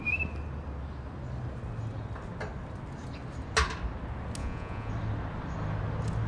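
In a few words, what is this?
whistle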